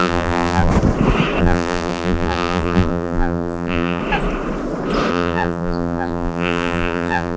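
Waterfowl calling: a series of short honking calls repeating every second or so.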